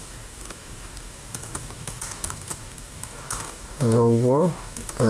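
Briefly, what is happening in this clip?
Typing on a computer keyboard: scattered key clicks throughout.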